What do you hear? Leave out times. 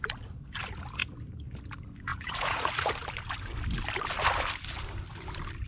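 Water sloshing and trickling in irregular splashes over a steady low rumble.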